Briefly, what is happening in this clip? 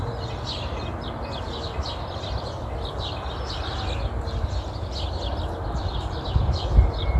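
Mixed songbird chorus: many small birds chirping and singing throughout, over a steady low wind rumble on the microphone, with a few louder gusts thumping.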